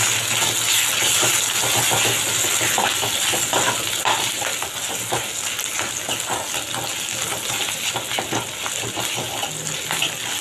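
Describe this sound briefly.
Fish and sliced onions sizzling in hot oil in a steel kadai, with a steel spoon scraping and clinking against the pan as it is stirred.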